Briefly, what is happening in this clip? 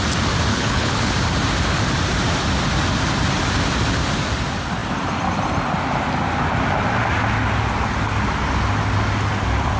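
Swollen St. Vrain River at high flow, about 800 cfs: water pouring over a weir as a loud, steady rush.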